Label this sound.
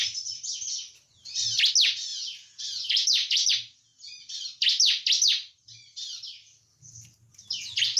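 prinia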